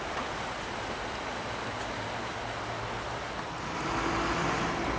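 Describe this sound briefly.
Road traffic.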